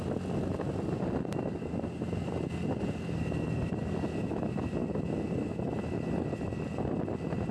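Wind rushing over the microphone with a TVS NTorq 125 scooter's single-cylinder engine running at a steady highway cruise, with a faint steady high whine.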